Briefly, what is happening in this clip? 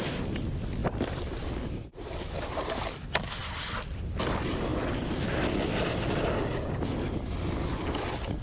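Wind rushing over an action camera's microphone as a snowboard slides and carves down a groomed run, the board's edge scraping over chopped-up snow.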